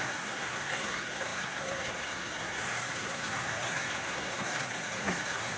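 A vehicle engine idling steadily, with a couple of faint knocks, one about half a second in and one near the end.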